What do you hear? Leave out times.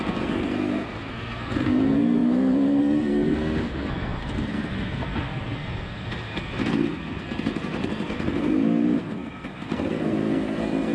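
Dirt bike engine ridden along a bush trail, revving up and easing off again and again as the rider works the throttle through the gears; the pitch climbs in repeated rises, some long, with short drops between.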